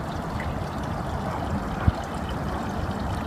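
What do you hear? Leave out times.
Steady trickling and pouring of water running into a garden koi pond.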